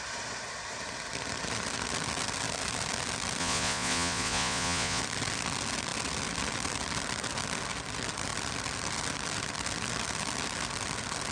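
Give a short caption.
Ground fountain firework burning, a steady rushing hiss of spraying sparks.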